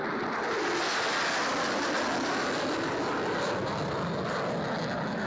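Thunderbirds F-16 fighter jet making a low pass. Its jet noise swells sharply about half a second in, with a strong hiss, then slowly eases off.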